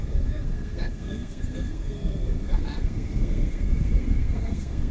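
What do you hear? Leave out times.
Wind rushing over an action camera's microphone in flight under a tandem paraglider, a loud steady low rumble.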